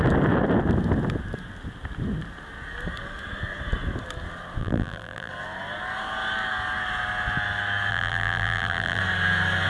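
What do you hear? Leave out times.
Yamaha Enticer 400 snowmobile engine coming closer through deep snow.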